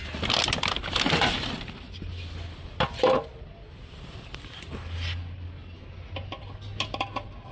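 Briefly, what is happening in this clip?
Hands handling a ribbed plastic hose and a blue plastic hose fitting.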